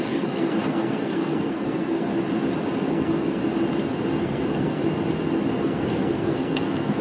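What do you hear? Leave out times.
Boeing 747-8i cabin noise while taxiing: the GEnx engines running at low taxi power, heard inside the cabin as a steady low hum with a faint high whine.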